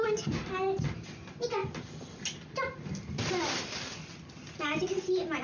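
A young voice talking indistinctly, with two short low thumps about half a second and half a second in and a brief rustling hiss a little past the middle.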